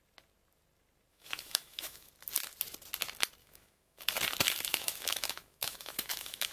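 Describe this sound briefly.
A sealed paper tea-bag sachet being torn open and crinkled by hand as the tea bag is pulled out.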